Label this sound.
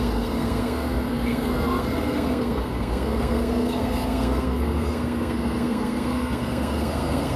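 heavy machinery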